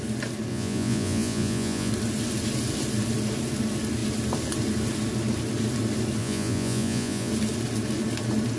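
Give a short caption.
Diced ham and onion sizzling in hot oil in a nonstick wok, stirred with a wooden spatula that ticks against the pan now and then.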